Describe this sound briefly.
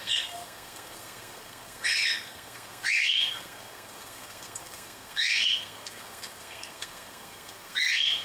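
Shih Tzu puppies squealing and whining in short, high, rising cries.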